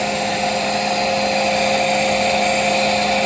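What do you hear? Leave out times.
Heat gun running with a steady fan whine and rushing air, shrinking heat-shrink tubing over a servo lead's connector.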